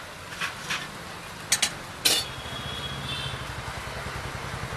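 An engine idling with a low, rapid chugging that grows louder about two seconds in, with a few sharp metal clicks of a spatula against the dosa griddle.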